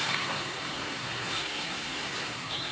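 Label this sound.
frying food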